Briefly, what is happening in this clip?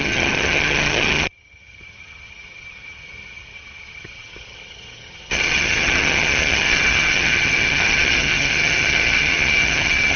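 A rescue helicopter hovering close overhead: loud, steady turbine and rotor noise with a high whine, heard through a helmet camera in the rotor wash.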